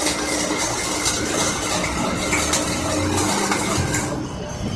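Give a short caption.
Electric arc welding on a tubular trike frame.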